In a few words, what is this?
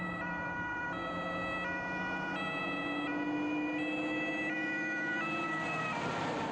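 fire engine siren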